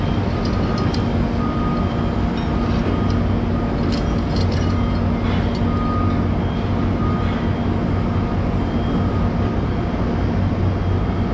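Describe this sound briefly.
Steady drone of construction-site machinery, an engine running without let-up, with a low hum and a few faint scattered ticks over it.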